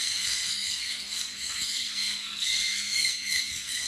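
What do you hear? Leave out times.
A flock of caged parrots, sun conures among them, chattering and squawking without a break: a dense high-pitched mix of many overlapping calls.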